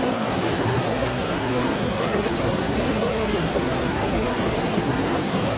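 Naena Falls, a waterfall dropping into a rocky gorge, rushing with a loud, steady roar of falling water.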